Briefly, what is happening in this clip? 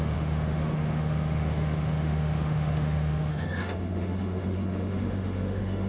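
Old combine harvester running in the wheat, its engine and threshing machinery going steadily.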